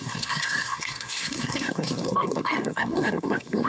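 Domestic fowl calling: a quick series of short, pitched calls that starts about two seconds in.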